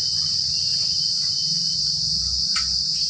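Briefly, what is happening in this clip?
Steady, high-pitched chirring of insects that does not let up, over a low rumble and a few faint clicks.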